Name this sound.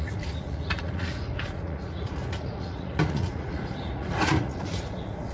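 storage box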